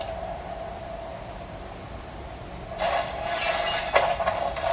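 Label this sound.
TV audio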